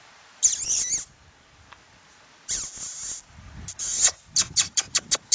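Rubber squeaky toy squeaked as two Jack Russell terrier puppies chew and tug at it: three long high-pitched squeaks, the first about a second in, then a quick run of about six short squeaks.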